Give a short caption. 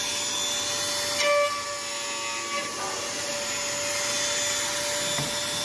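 Edge-banding corner rounding machine running with a steady motor whine.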